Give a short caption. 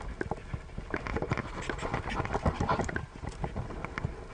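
Siberian husky running over grass with a camera strapped to it: dense, uneven thumps and rustling as its footfalls jolt the camera and mount.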